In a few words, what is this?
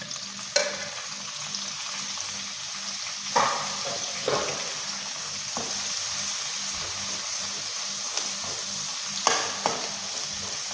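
frying food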